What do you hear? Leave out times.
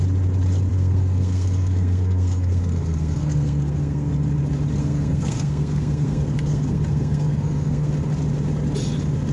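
Vehicle engine and tyre noise heard from inside the cabin while driving, a steady low drone.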